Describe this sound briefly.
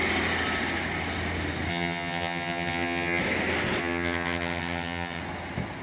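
Class 150 Sprinter diesel multiple unit pulling away from a platform.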